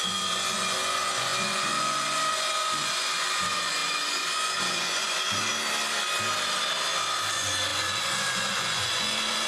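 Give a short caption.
Corded circular saw running and cutting through a wooden bench top, a loud, steady whine over the noise of the cut.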